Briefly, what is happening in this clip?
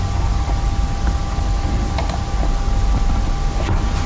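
A few sharp, isolated clicks of a computer mouse over a steady low electrical hum with a faint high steady tone.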